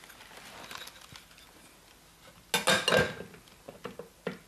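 Clicks and knocks of a door mirror glass being handled and pressed into its plastic mirror housing. A short cluster of louder knocks comes about two and a half seconds in, followed by several faint ticks.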